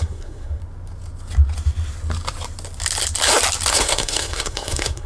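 A hockey card pack's foil wrapper being torn open and crinkled. It is loudest for about two seconds near the end, with a few small handling clicks before.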